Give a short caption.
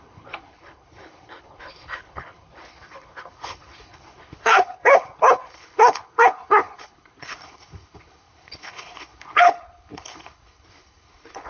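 Samoyed puppy barking in short, sharp bursts.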